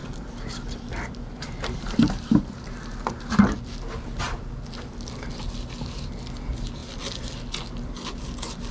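Fillet knife scraping along the skin of a redfish fillet as the meat is cut free of the skin: a soft rasping with faint scattered ticks over a low steady hum. A few short squeaky sounds come about two and three and a half seconds in.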